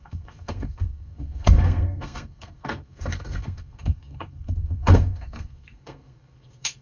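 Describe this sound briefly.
Scattered clicks, knocks and rustling of electrical cable being handled and stripped at a wall outlet box.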